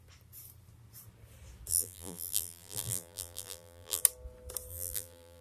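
Light plastic clicks and taps from fingers handling a GE clock radio cassette player's case, cassette door and piano-key buttons, coming thicker from about one and a half seconds in. A faint steady tone joins about two and a half seconds in.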